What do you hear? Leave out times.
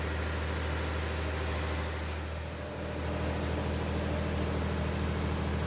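A heavy engine idling steadily, a deep even drone.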